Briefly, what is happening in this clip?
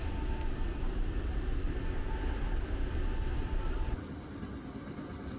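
Running noise inside a Hankyu electric commuter train, the Kyo-train Garaku, at speed: a steady rumble of wheels on rails with a deep low end.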